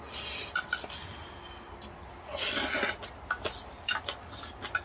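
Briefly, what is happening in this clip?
Spoon and chopsticks clinking and scraping against a dish as rice is stirred into spicy ramyeon broth and eaten.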